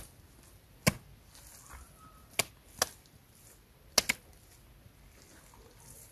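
Handfuls of wet mud being slapped onto a mud wall to patch it: six short, sharp slaps at irregular intervals, two of them in quick succession.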